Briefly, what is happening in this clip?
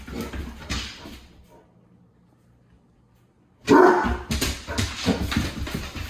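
Basset hound barking during excited play.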